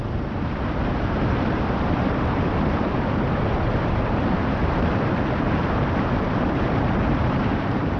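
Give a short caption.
A car driving on a wet road.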